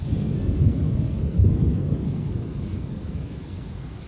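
A roll of thunder: a low rumble swells up about a third of a second in, peaks sharply at about one and a half seconds, then rumbles away over the next two seconds.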